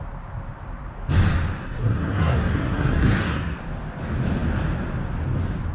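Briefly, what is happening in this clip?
Door lock hardware being worked by hand: scattered sharp metallic clicks and knocks.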